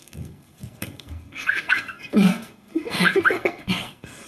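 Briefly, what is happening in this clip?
Green slime being squeezed and worked in the hands, making a run of small wet, sticky clicks and squelches.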